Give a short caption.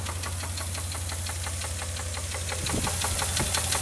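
1991 GMC S15 Jimmy's 4.3-litre V6, with 250,000 miles on it, idling with a fast, steady, rhythmic knock. The knock is newly developed, and the owner is unsure whether it is rod knock, lifter knock or both.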